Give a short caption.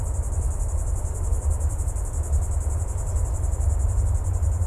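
Steady, high-pitched chirring of an insect chorus in scrub habitat, over a continuous low rumble.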